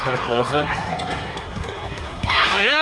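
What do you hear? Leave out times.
Indoor volleyball rally in a large, echoing hall: the ball being struck amid players' calls.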